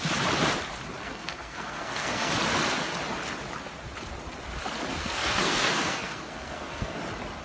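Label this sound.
ocean waves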